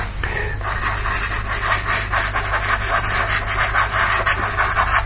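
Soft pastel stick rubbed and stroked across textured pastel paper, a steady fine scratchy rubbing.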